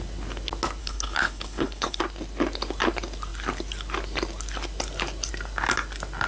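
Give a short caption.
Close-miked chewing of chunks of chalk.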